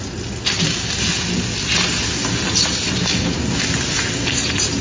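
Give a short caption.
Water from a kitchen-sink pull-down faucet sprays onto a hot ingot mould, quenching the freshly cast metal bar.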